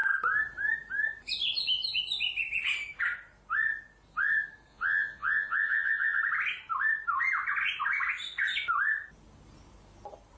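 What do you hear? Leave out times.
White-rumped shama (murai batu) singing: long, varied phrases of rapid repeated whistled and chattering notes.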